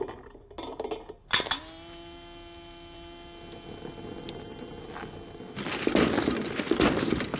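Honda car parts knocking and rolling into one another in a chain reaction: scattered light taps, then a sharp metallic strike about one and a half seconds in that rings on steadily for several seconds, then a loud, dense clattering of many rapid knocks near the end.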